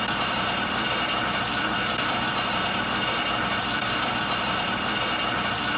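Motorized toy-train log loader accessory running: a loud, steady mechanical buzz and grind from its motor and conveyor.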